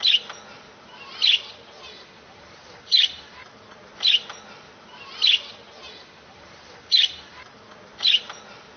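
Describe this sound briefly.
A bird chirping.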